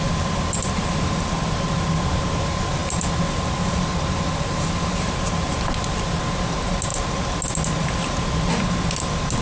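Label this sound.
computer mouse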